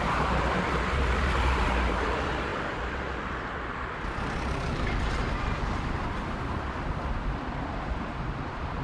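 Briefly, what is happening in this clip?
Urban road traffic.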